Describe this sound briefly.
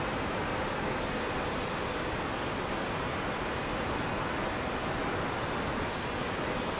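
Steady rush of airflow over the onboard camera of an Eachine Micro Skysurfer RC plane in flight, with a few faint steady tones from its electric motor and propeller underneath.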